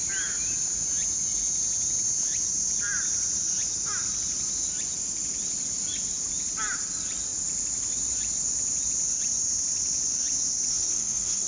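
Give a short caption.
Steady, high-pitched drone of cicadas, with a few short chirps over it.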